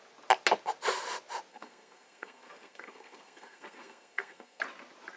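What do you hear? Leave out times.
A cat clawing and biting at newspaper.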